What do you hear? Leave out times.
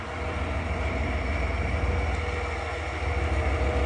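A train standing at the station with its engine idling.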